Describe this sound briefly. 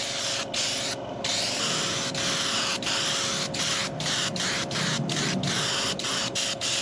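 Hobby spray gun hissing in many short bursts as the trigger is pulled again and again, spraying thick black seat colour. Underneath runs the steady hum of a small hobby compressor.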